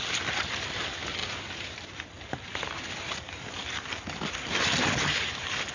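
Maize leaves rustling as someone moves through a dense stand of corn plants, with a few small clicks and a louder rustle about four and a half seconds in.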